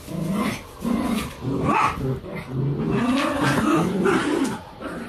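Dogs growling in rough play, in several wavering growls, with a sharp rising yip about two seconds in.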